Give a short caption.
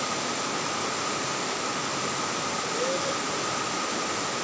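Electric fan running close by: a steady whoosh of moving air with a constant faint whine.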